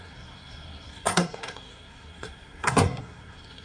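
A door being opened and shut: a clunk a little over a second in, and a louder clunk about three seconds in.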